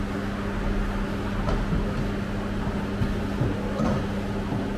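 A steady low electrical hum of workshop equipment, with a single sharp click about three and a half seconds in.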